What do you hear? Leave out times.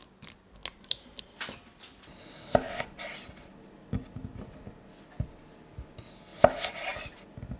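A hand squishing and mixing oil-coated marinated beef strips in a stainless steel bowl: a rapid run of wet squelching strokes.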